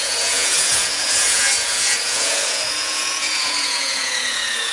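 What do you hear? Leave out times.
Bosch sliding mitre saw cutting through a hardwood end-grain cutting board.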